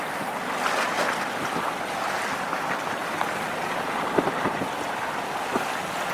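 Wind on the microphone over choppy sea water lapping, a steady rushing noise with a few brief knocks in the second half.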